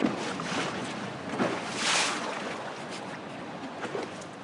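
Wind and choppy lake water lapping against a bass boat. A sharp knock comes about a quarter second in, a softer one follows about a second later, and there is a brief rush of noise in the middle.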